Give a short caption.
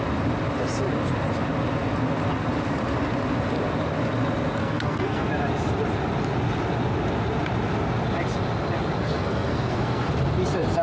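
Steady rumble and rolling noise of a passenger train running on the rails, heard from inside a dome car, with a few faint clicks scattered through it.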